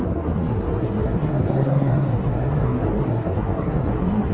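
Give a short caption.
Steady low rumble of wind on the microphone of a 360 camera carried aloft by a hot air balloon.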